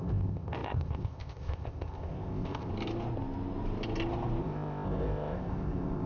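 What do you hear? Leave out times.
2012 Volkswagen Jetta's 2.0-litre four-cylinder turbodiesel heard from inside the cabin, accelerating at full throttle back up to about 40 mph.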